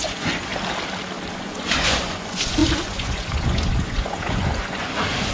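Water splashing and trickling as an Asian elephant standing in a pool dips and swings its trunk through the water, with a few sharper splashes near the middle.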